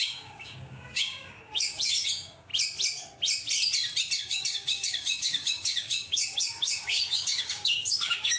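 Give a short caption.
Caged long-tailed shrike (cendet) singing loudly in imitation of tree sparrows' fighting calls.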